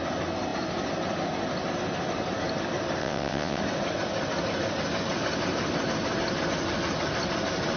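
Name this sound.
tissue machine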